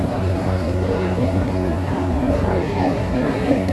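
A crowd of people talking at once: an indistinct, steady babble of many voices.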